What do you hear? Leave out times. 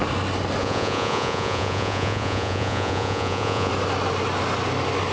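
Cabin drone of a Cessna Caravan in flight: the single turboprop engine and propeller run steadily, a loud, unchanging deep hum under a constant rush of engine and air noise, heard from inside the cabin.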